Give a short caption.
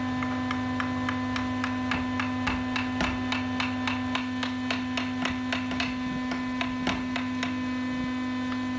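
Wooden mallet tapping a carving chisel into hardwood.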